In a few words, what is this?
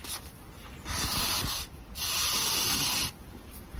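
yarn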